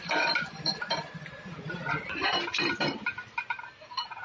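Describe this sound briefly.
Metal clinks and knocks of a Massey Ferguson 241 tractor's brake assembly being handled and worked on by hand.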